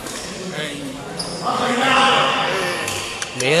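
Badminton doubles rally: a racket strikes the shuttlecock a couple of times early on, then loud men's shouting and calling as the point ends.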